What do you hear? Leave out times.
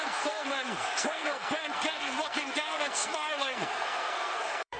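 A ring announcer's amplified voice, drawn out in long stretched calls, announces the winner over loud arena noise with sharp claps and knocks.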